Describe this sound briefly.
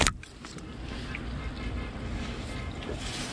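Steady wind noise on the microphone.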